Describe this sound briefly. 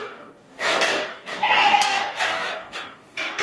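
Sheep bleating repeatedly, a dozen or so loud calls one after another.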